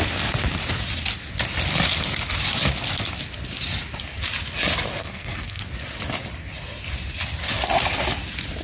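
Dry leaf litter crackling and a hand trowel scraping in loose soil while mushrooms are dug out, with a few short sharp scrapes about 2, 3 and 5 seconds in.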